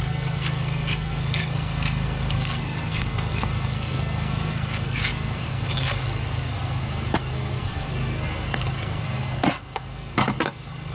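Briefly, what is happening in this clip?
Bark being pried and torn off a log by hand: scattered dry scraping and crackling.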